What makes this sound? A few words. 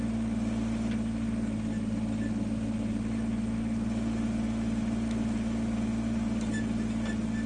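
engine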